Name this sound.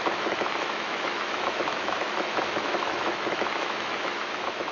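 rain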